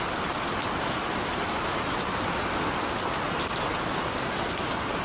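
Steady rain falling: an even hiss with faint scattered drop ticks.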